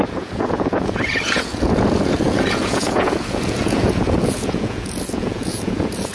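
Spinning reel being wound, its handle and gears turning, over wind buffeting the microphone and waves on the rocks.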